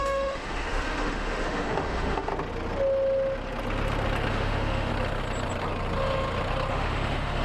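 Unimog 411's diesel engine running steadily, driving the PTO-powered Pfanzelt forestry winch as it pulls on a cable, with a few short squeaks.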